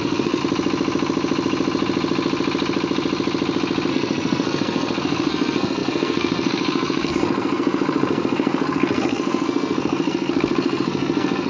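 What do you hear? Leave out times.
Wooden boat's engine running steadily under way, loud and unchanging in pitch.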